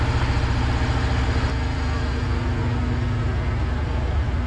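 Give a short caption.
Wood-Mizer LT15 Wide bandsaw mill running, its engine driving the band blade through a hemlock log with a dense, steady hiss.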